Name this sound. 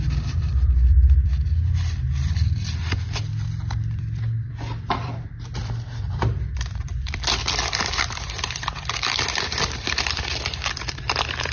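card pack wrapper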